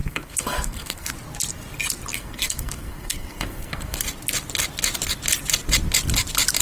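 Many small, sharp, irregular clicks and crackles of a needle picking and scraping at a brittle dalgona sugar candy made from sugar and baking soda.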